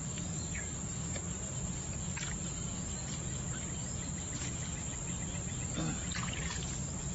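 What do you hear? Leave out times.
A steady, high insect chorus keeps up throughout, with a low background rumble.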